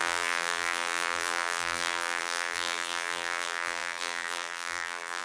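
An audience applauding, a dense, steady clapping that thins out and dies down near the end.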